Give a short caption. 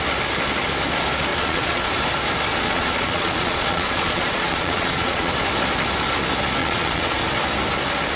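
Ryobi One+ HP brushless impact driver hammering without letup at a nut torqued to 500 foot-pounds: a loud, steady rattle of rapid impacts with a thin high whine over it. The nut budges only a little and turns really, really slowly.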